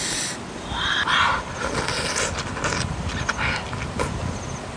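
Close-up eating sounds of a person biting and chewing grilled squid tentacles by hand: wet sucking and slurping breaths, with lip smacks and sharp clicks of chewing throughout.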